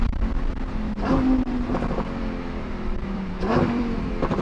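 Lamborghini Huracán's naturally aspirated V10 running while driving, heard from inside the cabin; its pitch slowly falls, with a few short bursts of noise about a second in and near the end.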